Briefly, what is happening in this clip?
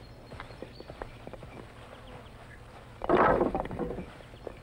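Wooden poles knocking against each other as they are stacked upright into a conical charcoal-kiln pile.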